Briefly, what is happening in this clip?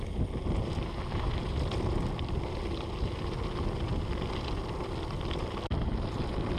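Wind buffeting the microphone of a camera riding on a mountain bike descending fast on a dirt road, over the rumble of the tyres and small knocks and rattles from the bike on the rough surface.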